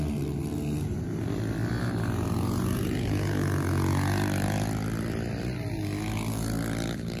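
Several Kawasaki KLX110 pit bikes racing, their small air-cooled four-stroke single-cylinder engines revving up and down over one another. The sound is loudest about halfway through as the bikes come close, then falls off near the end.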